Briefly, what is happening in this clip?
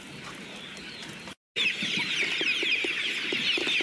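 A large flock of young chickens peeping and cheeping all at once in a dense, continuous chorus of high calls.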